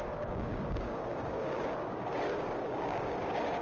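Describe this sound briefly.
Loud, distorted noise of a car doing burnouts close by, its engine and spinning tyres overloading the microphone.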